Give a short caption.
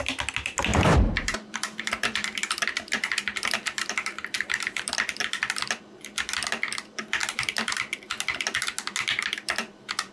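Fast typing on compact mechanical keyboards with Gateron optical switches: a dense, steady run of key clacks broken by short pauses.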